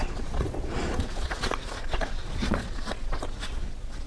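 Close-miked eating noises: a string of short wet clicks and rustles from lips and a tissue wiping the mouth, then a plastic-gloved hand pulling apart a sticky chocolate-coated bread roll. A low steady hum runs underneath.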